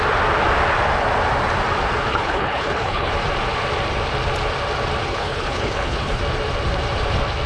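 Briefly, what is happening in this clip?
Steady street noise heard from a moving bicycle: a heavy, even rush of wind on the microphone and road noise, with vehicles swelling past now and then.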